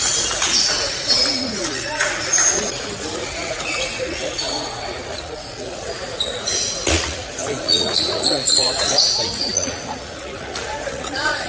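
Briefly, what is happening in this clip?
Sounds of table tennis play: the ball clicking off paddles and the table, and players' shoes thudding on the court floor.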